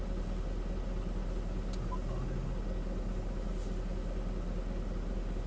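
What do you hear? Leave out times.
Jaguar F-Type R's supercharged 5.0-litre V8 idling steadily, a low even rumble heard from inside the cabin.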